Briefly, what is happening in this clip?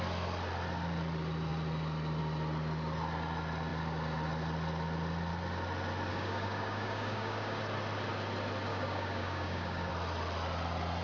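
John Deere 7700 tractor's six-cylinder diesel engine running under load while driving a rotary power harrow, heard from inside the cab.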